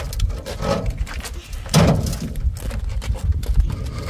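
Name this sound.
knock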